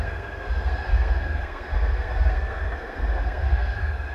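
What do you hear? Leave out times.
Suburban electric multiple unit (elektrichka) passing close by.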